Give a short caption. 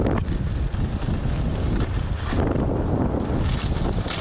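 Wind buffeting the action camera's microphone while skiing down a groomed piste, with the skis hissing and scraping over the snow, swelling in a few surges as the skier turns.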